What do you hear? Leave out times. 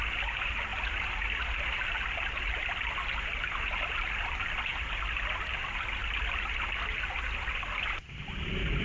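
Shallow stream trickling steadily over stones.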